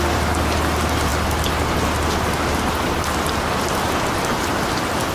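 Steady rain falling: a continuous patter with scattered sharper drop ticks.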